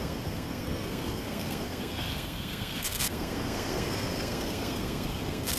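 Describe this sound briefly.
Steady rushing noise of airflow and propeller on board a Mini Skywalker FPV model plane in flight, driven by its electric motor.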